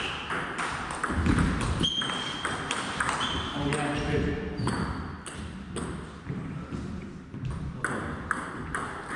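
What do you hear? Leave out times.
Table tennis balls clicking off bats and the table in quick rallies, the clicks coming thick and fast throughout, with short high squeaks in between.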